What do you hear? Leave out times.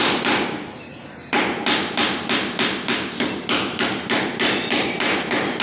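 Small hammer tapping a decorative inlay strip down into the joint between marble floor slabs.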